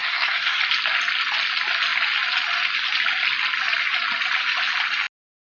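Chicken pieces in spice paste sizzling in a wok: a steady, even hiss that cuts off suddenly about five seconds in.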